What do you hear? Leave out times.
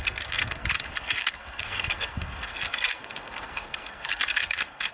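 Close-up handling sounds of small metal stove parts and mica sheets on a wooden workbench: rubbing, scraping and many sharp clicks and taps.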